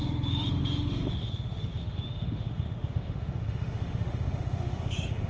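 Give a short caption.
A vehicle engine running steadily in street traffic.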